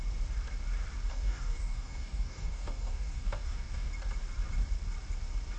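Steady low rumble with a faint constant high whine over it, and a few light clicks about one and a half, three and three and a half seconds in.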